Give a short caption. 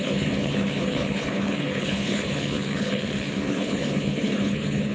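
Several North American T-6 Texans' Pratt & Whitney R-1340 nine-cylinder radial engines running together on the takeoff run, a loud steady drone.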